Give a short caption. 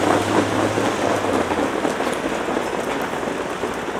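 Hoofbeats of a field of trotters and their sulkies on the dirt track, a dense patter that fades steadily as the horses move away.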